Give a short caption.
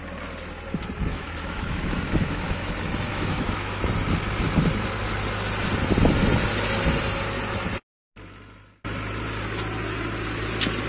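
Türk Fiat 70-56 tractor's four-cylinder diesel engine running steadily under load while its rear-mounted mower cuts grass. It grows louder as the tractor comes closer and drives past.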